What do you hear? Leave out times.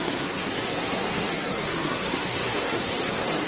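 Tsunami water surging and churning in a steady, loud rush.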